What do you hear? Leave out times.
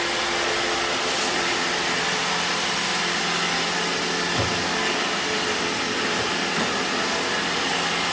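iRobot Roomba e5 robot vacuum running on a wooden floor: a steady whir of its vacuum motor and brushes with a steady hum, broken by a few brief soft knocks.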